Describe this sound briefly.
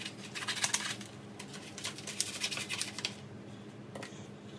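Toothbrush scrubbing the drawers of a tackle box in bursts of quick rasping strokes with short pauses between them. A few sharp clicks or knocks fall in among the strokes.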